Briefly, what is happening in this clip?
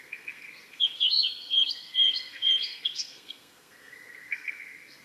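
Male blue-and-white flycatcher singing.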